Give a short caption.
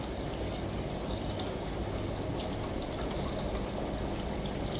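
Washing machine running with a steady low drone, layered with the hiss and patter of rain and running water, with many small scattered drip ticks.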